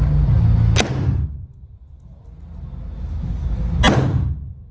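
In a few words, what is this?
gunshot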